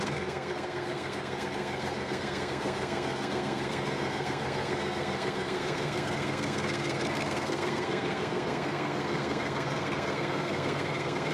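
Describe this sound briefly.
A farm machine's engine running steadily at constant speed.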